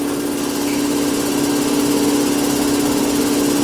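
A steady machine hum at one constant pitch, growing slightly louder about a second in.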